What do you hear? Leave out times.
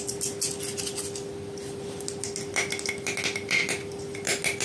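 Small glass jar of sequin glitter handled and its plastic screw lid twisted off: a string of sharp clicks and taps in several clusters, some with a short glassy ring.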